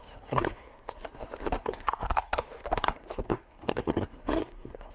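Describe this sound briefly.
Hard clear ice being crunched and chewed in the mouth: a quick, irregular run of sharp crunches and cracks.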